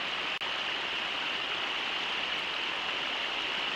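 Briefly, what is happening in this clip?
Steady rushing of the Brooks River's flowing water, an even hiss that holds unchanged throughout.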